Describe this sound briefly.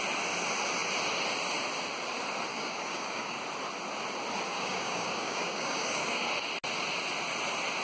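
Waterfall pouring into a rock pool.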